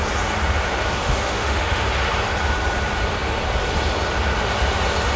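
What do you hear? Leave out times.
Claas Lexion 8700 combine harvester running at work with a tractor and grain cart alongside.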